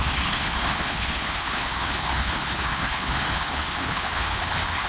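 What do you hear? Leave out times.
Park fountain jets splashing into their water-filled basin: a steady rushing hiss of falling water.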